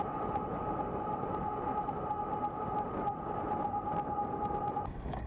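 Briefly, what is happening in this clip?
Wind buffeting and traffic noise on a camera riding on a moving bicycle.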